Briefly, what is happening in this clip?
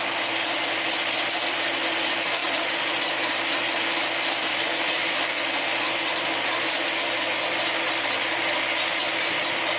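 Hydraulically driven rotary ice cutter on an MTZ-82.1 tractor chipping at road ice: a steady, dense mechanical clatter and grinding that keeps on without a break.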